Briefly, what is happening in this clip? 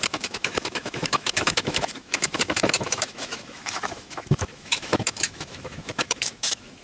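Ratchet wrench with a 14 mm socket clicking in repeated bursts as it backs out a stiff anti-roll bar bushing bracket bolt, with metal clinks of the socket and tools in between.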